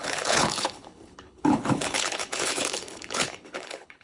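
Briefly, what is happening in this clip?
Crinkly packaging of a blind-box collectible figure being handled and pulled open by hand.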